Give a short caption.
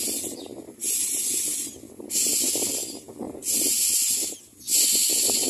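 Common myna nestlings begging.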